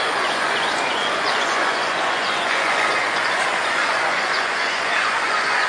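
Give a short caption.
Steady hum of distant city traffic, with small birds chirping now and then.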